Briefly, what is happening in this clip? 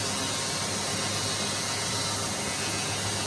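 Crankshaft grinding machine running, its wheel grinding a large crankshaft journal: a steady hiss over a constant machine hum.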